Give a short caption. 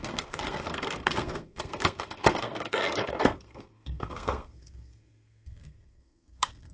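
Clear plastic blister tray crinkling, crackling and clicking as an action figure and its accessories are pried out of it by hand.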